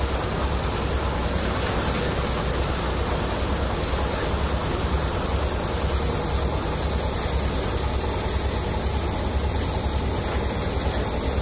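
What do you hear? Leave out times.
Engine-driven lentil threshing machine running under load as plants are fed in. It makes a loud, steady rushing din over a fast, even throb from the engine.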